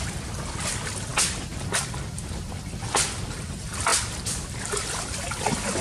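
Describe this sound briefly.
Water splashing and sloshing as a woven basket is dipped and swished in a shallow stream: a string of sharp splashes.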